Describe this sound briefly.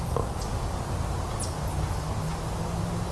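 Outdoor woodland ambience: a steady low rumble of distant traffic.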